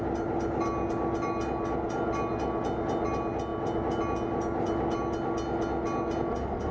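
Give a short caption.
Diesel locomotive engine running with a steady drone.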